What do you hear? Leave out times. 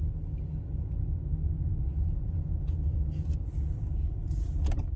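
Car on the move: a steady low road-and-engine rumble with scattered small clicks and rattles.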